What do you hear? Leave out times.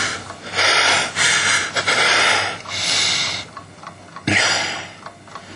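A man breathing hard in a series of gasping breaths after waking with a start, the breaths coming in separate bursts.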